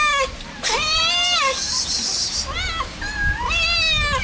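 Several stray cats and kittens meowing one after another, the calls arching in pitch and sometimes overlapping, as the hungry cats beg for food. A short hissing noise comes about two seconds in.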